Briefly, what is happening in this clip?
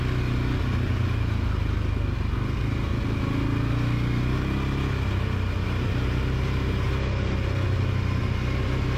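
ATV engine running continuously under way, its pitch rising and falling slowly as the throttle opens and eases.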